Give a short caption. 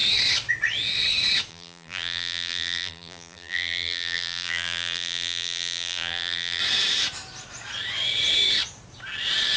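Young falcon calling over and over in long harsh screeches, with short rising chirps scattered between them, typical of a hungry bird begging at feeding time.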